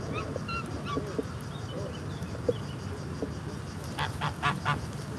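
Domestic geese honking on the water: scattered short calls, then a quick run of four louder honks near the end.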